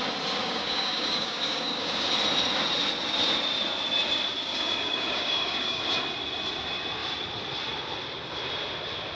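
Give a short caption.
Jet airliner's engines passing, the roar building steadily louder, with a high fan whine that slowly falls in pitch.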